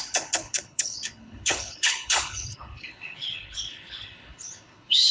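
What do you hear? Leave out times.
Indian ringneck parakeet giving a short, harsh call.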